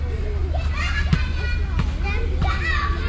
cologne, stadtgarten, kindergarten st alban - cologne, stadtgarten, kindergarten st alban, spielgelände
stereofeldaufnahmen im mai 08 - morgens
project: klang raum garten/ sound in public spaces - in & outdoor nearfield recordings
May 2008